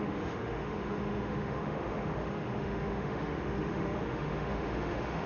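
Steady low rumble with a faint even hum: the background sound of an underground subway platform, with no train at the station.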